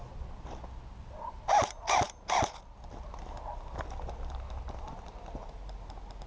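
Airsoft gun firing three single shots in quick succession, about 0.4 s apart, as sharp cracks.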